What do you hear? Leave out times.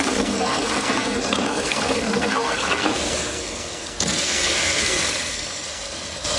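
Seeds and spices sizzling and spitting in hot oil in a large aluminium cooking pot, stirred with a metal spatula.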